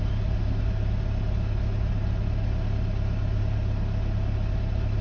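Hitachi Zaxis 130 excavator's four-cylinder diesel engine idling steadily, heard from inside the cab: an even low hum with a steady higher tone above it, the hydraulics not working.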